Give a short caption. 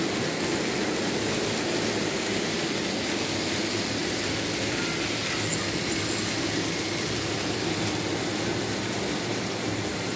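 Märklin H0 model BR 74 steam locomotive running steadily on the track, hauling a freight train of open wagons, with a continuous electric motor hum and rolling wheel noise.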